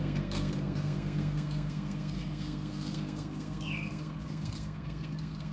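A low engine hum fading steadily away, with a few faint clicks and one short, high, falling squeak about four seconds in.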